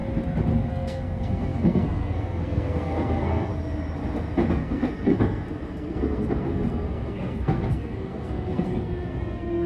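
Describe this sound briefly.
Running noise inside a JR E531 series electric commuter train's motor car as it brakes for a station: wheels clicking over rail joints over a steady rumble.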